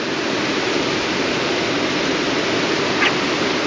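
Steady rush of flowing creek water, with one brief higher-pitched blip about three seconds in.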